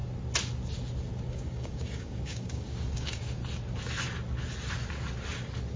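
Paper dollar bills and plastic binder sleeves rustling as cash is handled and slipped into a cash organizer, with a few light clicks, over a steady low hum.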